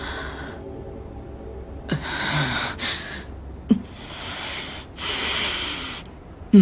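A woman breathing heavily in and out, a series of long, loud breaths of someone upset and on the verge of tears, with a short voiced sound from her near the end.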